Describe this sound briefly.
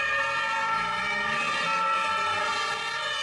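Several German two-tone emergency sirens (Martinshorn) sounding together, their alternating high and low notes overlapping out of step, over road traffic noise. The mix changes abruptly a few times.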